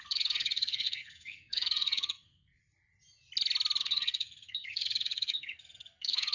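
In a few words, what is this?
tailorbird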